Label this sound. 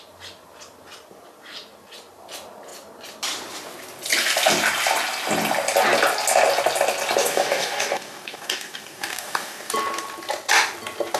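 running water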